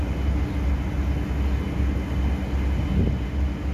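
A steady low mechanical rumble with a faint hum running through it.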